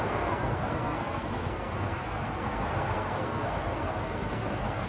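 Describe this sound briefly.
Outdoor ambience of steady, even noise with no distinct source.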